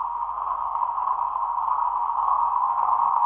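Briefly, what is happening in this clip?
Feedback tone from a passive matrix mixer patched in a simple feedback loop: one steady mid-pitched whistle that swells slowly louder.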